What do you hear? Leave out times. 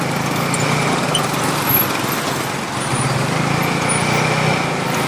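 A motor vehicle engine running continuously.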